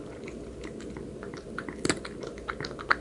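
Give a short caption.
A cat chewing and crunching dry Temptations cat treats.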